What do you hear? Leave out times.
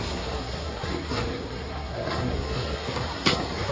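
Steady low rumble of a Ferris wheel in motion, heard from a gondola, with a few sharp clicks and faint background voices.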